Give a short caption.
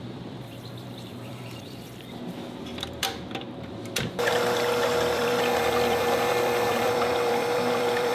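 Stand mixer whisking liquid in a stainless steel bowl, its motor running with a steady whine.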